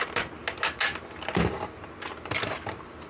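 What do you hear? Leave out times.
Hard plastic clicks, knocks and rattles as a Buzz Bee Air Warriors Stryker Force foam dart blaster and its foam darts are handled.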